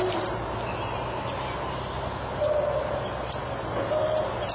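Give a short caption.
Birds calling over a steady background hiss.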